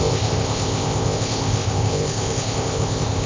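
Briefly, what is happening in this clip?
Compressed-air paint spray gun hissing as it sprays.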